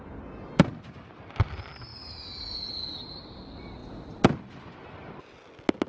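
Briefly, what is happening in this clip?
Fireworks display.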